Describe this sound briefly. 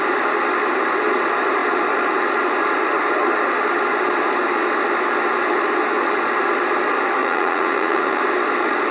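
Bearcat CB radio receiving on AM channel 28.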